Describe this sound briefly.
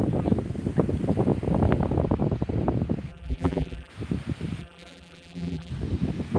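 Wind buffeting a phone microphone.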